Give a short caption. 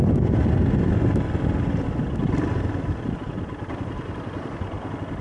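Ride noise from a Royal Enfield Himalayan's 411 cc single-cylinder engine under way, mixed with wind rushing past.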